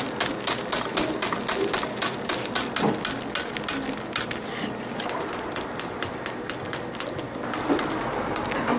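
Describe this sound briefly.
Cleaver chopping ropes of hard rock candy against a steel anvil into small pieces.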